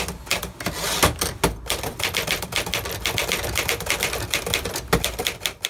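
Typewriter being typed on: a quick, uneven run of key strikes, about five a second, that stops shortly before the end.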